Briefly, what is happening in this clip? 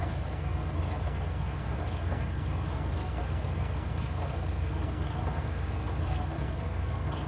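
Sunnen honing machine running as it hones a small-block Chevrolet cylinder.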